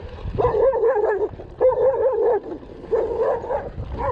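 Dogs barking in quick runs of barks, four bursts about a second apart.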